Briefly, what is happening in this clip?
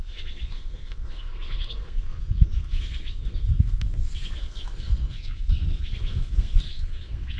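Cattle mooing.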